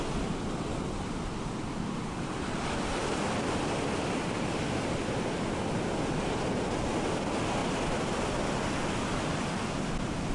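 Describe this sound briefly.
Ocean surf breaking and washing on a beach, a steady rush with wind on the microphone.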